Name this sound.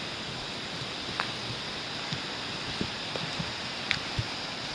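footsteps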